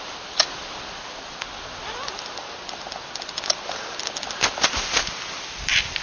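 Handling noise as a backpack is taken off with the camera held close: scattered light clicks and rustles, with a few sharp knocks close together about four and a half seconds in.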